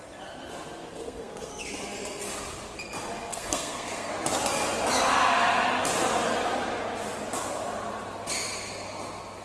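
Badminton rackets striking shuttlecocks: a string of sharp, irregularly spaced cracks echoing around a large hall, over a murmur of players' voices that grows louder in the middle.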